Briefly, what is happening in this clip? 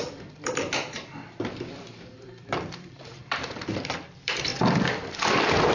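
Claw hammer knocking and prising at old plaster coving along a ceiling, a run of irregular knocks and scrapes.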